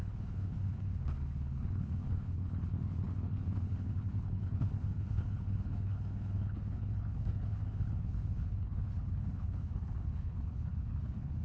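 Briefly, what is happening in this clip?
Harley-Davidson V-twin motorcycle engine running steadily at cruising speed, heard from the rider's seat while riding.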